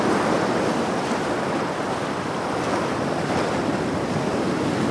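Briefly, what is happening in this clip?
Ocean surf.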